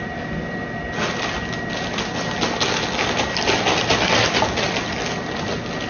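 A plastic bag of broccoli crinkling and rustling while florets are shaken out of it into a pan. It starts about a second in, is busiest just before the middle of the second half, and dies down near the end.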